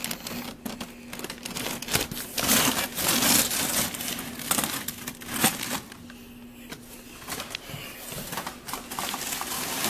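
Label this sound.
handling noise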